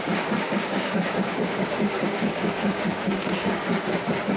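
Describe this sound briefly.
Steam locomotive C11 325 working toward the listener, its exhaust chuffing in a steady rapid beat.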